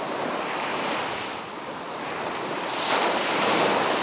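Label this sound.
ocean waves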